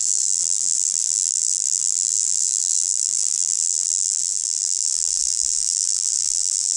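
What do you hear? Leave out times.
A steady, loud, high-pitched chorus of cicadas.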